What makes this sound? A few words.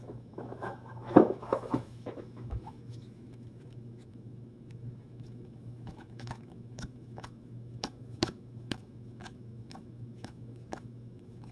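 trading cards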